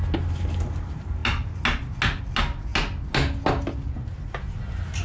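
A hammer tapping on metal: seven sharp, evenly spaced blows about a third of a second apart, each ringing briefly.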